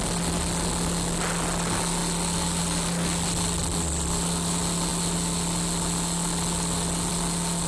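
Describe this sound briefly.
XLPower 520 RC helicopter in flight, heard from a camera mounted on the helicopter itself: a loud, steady drone of the rotor head and drive with a high whine over it, the audio harsh and distorted.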